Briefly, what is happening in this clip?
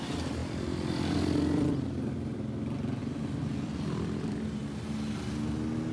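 A group of motorcycles riding past one after another, their engines running together.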